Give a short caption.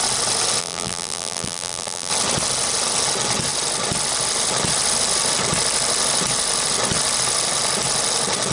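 Eachine ET1 model hit-and-miss gas engine running, a loud, steady, fast clatter of firing and moving parts.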